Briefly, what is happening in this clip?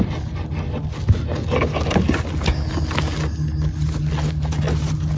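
Goats moving and feeding: scattered clicks, knocks and rustles from hooves on dirt and a wooden stand and muzzles in feed bowls.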